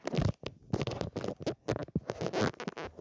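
Handling noise: the recording phone's microphone rubbing and knocking against fingers and clothing, a run of irregular scrapes and thumps.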